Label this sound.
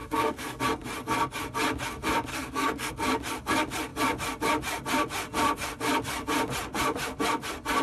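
hand saw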